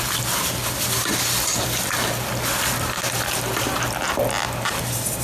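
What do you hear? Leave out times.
Hands rubbing and squishing vinegar-soaked raw chicken wings in a stainless steel bowl, with wet handling noise and a few sharp clicks against the metal.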